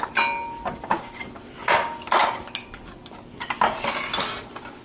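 Hard clicks and clinks of AA batteries and the plastic battery compartment of a toy crayon carver being handled during a battery swap: about seven irregular knocks, a few with a brief metallic ring.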